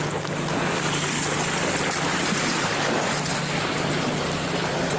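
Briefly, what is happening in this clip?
Jet ski engine humming steadily, under wind buffeting the microphone.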